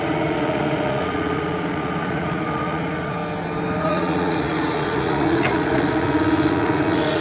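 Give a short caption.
Doosan crawler excavator's diesel engine running steadily under load, its pitch shifting as the hydraulics work the boom and bucket through sand.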